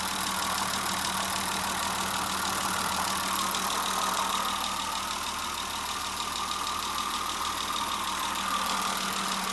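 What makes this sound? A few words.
diesel engine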